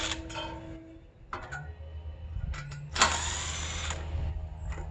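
Cordless drill driving a screw through a ladder guide rail into a log, in short runs: one ending just after the start and a longer, louder one about three seconds in.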